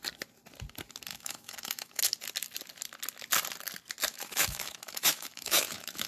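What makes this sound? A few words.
plastic wrapper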